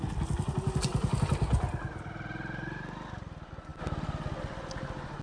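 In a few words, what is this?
motorcycle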